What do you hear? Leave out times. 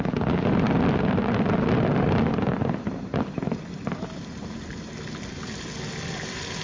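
Rolling rumble and echo from the burst of a giant four-shaku fireworks shell.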